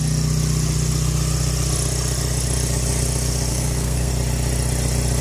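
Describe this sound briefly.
Toyota 4A-F carbureted 1.6-litre four-cylinder engine idling while the carburetor's air (mixture) screw is turned.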